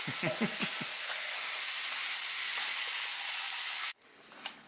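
Ultrasonic parts cleaner running: a steady, high hiss that cuts off suddenly near the end.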